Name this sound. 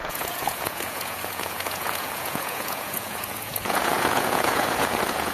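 rain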